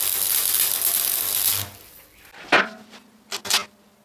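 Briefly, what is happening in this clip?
Electric arc welding on steel: the arc sizzles and crackles steadily.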